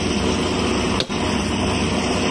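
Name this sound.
machine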